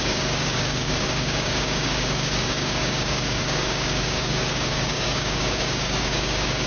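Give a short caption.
Steady hiss with a faint low hum and no other sound: the empty sound track of a silent cine film transferred to video.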